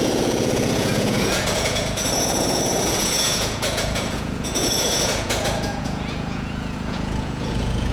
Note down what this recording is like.
pneumatic drill crushing concrete, making space for a new sidewalk. sputter of a gas generator. (sony d50)